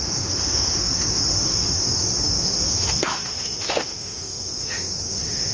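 A heavy Odenwolf machete chopping through a plastic water bottle on a wooden stump: a sharp cut a little over two and a half seconds in, then a second knock about a second later. A steady high insect chorus of crickets runs underneath.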